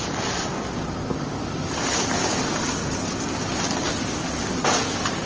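Rustling and shuffling of an inflatable nylon dinosaur costume as its wearer moves, with a sharper brush about four and a half seconds in, over a steady low hum.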